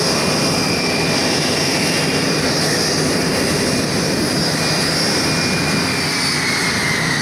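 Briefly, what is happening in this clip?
Tupolev Tu-134's two rear-mounted Soloviev D-30 turbofan engines running, a loud steady jet rush with a high whine held at one pitch.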